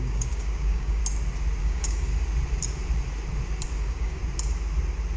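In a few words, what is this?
thurible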